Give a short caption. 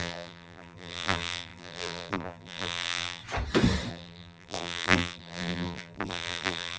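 Burpees on a rubber gym floor.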